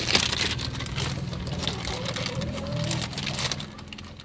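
Crinkling and rustling of a plastic bag worn over a hand, with scattered light clicks, fading after about three and a half seconds. A faint wavering call is heard in the middle.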